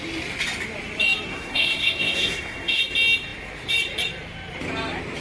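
Crowd chatter at a busy roadside food stall, broken by several short, high-pitched horn toots from passing traffic, some in quick runs of beeps.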